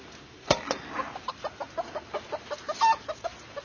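A hen clucking in a quick run of short calls, about five a second, after a single sharp knock about two-thirds of a second in.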